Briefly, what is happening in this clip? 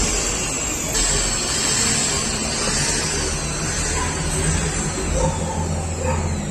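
Steady hiss over a low hum.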